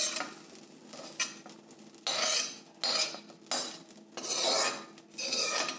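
Metal spatula scraping around the inside of an empty metal kadhai, scooping out the last of the fried paneer stuffing in about six quick scrapes with light clinks.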